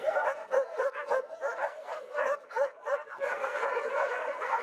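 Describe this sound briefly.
Many dogs barking at once, a dense overlapping din of many voices.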